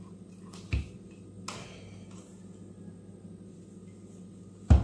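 Sharp clicks and knocks from a folding tripod light stand as its legs and joints are spread and handled: one about a second in, a lighter click soon after, and the loudest knock near the end.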